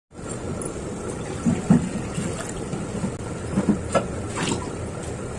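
Milk being poured into a nonstick kadai: a steady liquid pour, with a few faint ticks.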